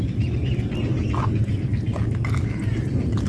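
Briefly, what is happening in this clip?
Metal spoon stirring custard powder and water into a paste in a clay bowl.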